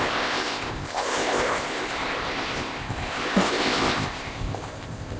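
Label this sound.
waves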